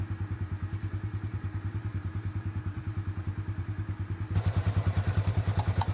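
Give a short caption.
ATV engine running.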